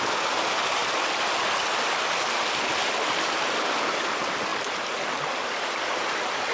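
Steady rush of sea waves washing against a concrete tetrapod breakwater.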